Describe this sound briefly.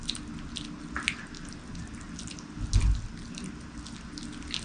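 Small dogs (Maltese) gnawing on hard chew sticks, a scatter of short crunching clicks from their teeth.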